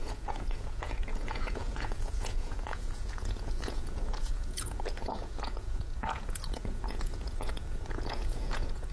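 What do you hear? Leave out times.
Blocks of frozen matcha ice being bitten and chewed, cracking and crunching in many sharp, irregular crunches.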